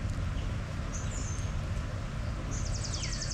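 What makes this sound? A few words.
songbird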